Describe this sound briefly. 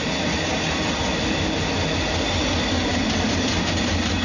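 Container freight wagons rolling past on the main line: a steady rumble of wheels on rail with a steady high whine from the wheels.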